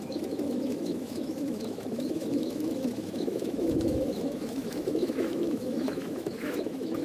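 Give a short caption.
A large flock of racing pigeons cooing together inside stacked transport crates, a steady dense chorus with scattered clicks and scratches.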